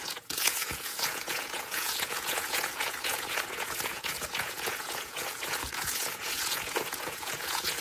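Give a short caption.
Bare fingers squishing and kneading raw egg with sugar in a bowl: a continuous wet, gritty squelching and scraping against the bowl, broken by a few brief pauses.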